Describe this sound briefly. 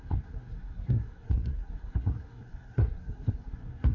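Computer keyboard keystrokes, irregular and thudding, over a steady electrical hum with a faint high whine.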